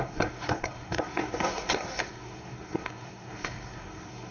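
Clear plastic clamshell packaging crackling and clicking as it is handled and turned over: a quick run of sharp clicks over the first two seconds, then a few scattered ticks.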